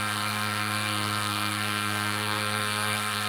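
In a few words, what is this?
model engine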